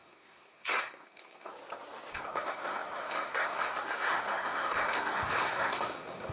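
A sharp snap as the mousetrap car's release mechanism lets the trap arm go. Then a steady rattle with fine ticks rises as the car's CD wheels roll across a tiled floor, with footsteps following about twice a second near the end.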